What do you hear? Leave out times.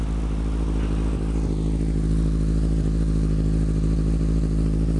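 Kawasaki Z1000SX's inline-four engine idling steadily through an aftermarket Akrapovic carbon silencer, left running to warm up after a start.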